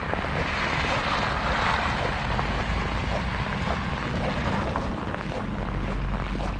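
A car passing on a snowy road, its tyre and engine noise swelling and then fading, over the steady crunch of footsteps on packed snow about twice a second.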